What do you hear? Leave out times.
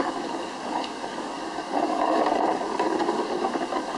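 A ball rolling and rattling around the plastic track of a cat's circular ball-track toy as a kitten bats it, with light taps, in two spells.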